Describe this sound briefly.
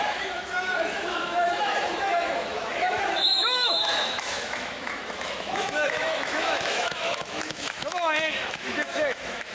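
Wrestling shoes squeaking on the mat again and again as the wrestlers scramble, in a short chirp after chirp, over voices echoing in a gym.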